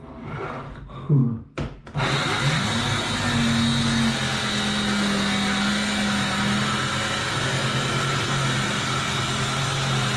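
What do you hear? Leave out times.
Cordless circular saw cutting through a kitchen countertop, its motor running steadily under load.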